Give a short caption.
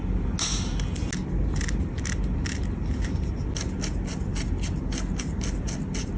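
Small clicks and ticks of a baitcasting fishing reel's metal and plastic parts being fitted and handled during reassembly.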